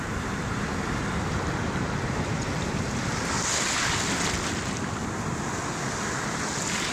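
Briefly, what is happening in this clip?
Sea waves breaking and foamy surf washing up over wet sand, a continuous rush that swells and ebbs.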